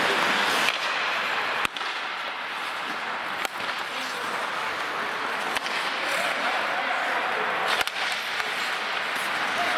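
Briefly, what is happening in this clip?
Ice hockey play in an indoor rink: skates scraping on the ice as a steady hiss, with sharp clacks of sticks and puck against the boards. Players' shouts, several held calls, are spread through it, with echo from the hall.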